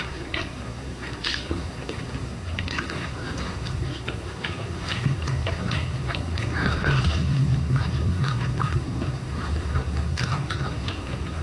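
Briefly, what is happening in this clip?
Close-miked biting and chewing of crispy-coated fried chicken.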